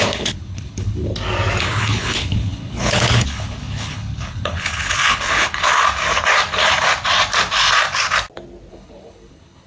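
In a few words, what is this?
rotary cutter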